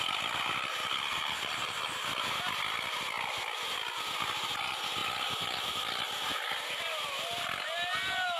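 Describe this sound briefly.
Off-road 4x4's engine running: a steady, unbroken drone with a whine running through it.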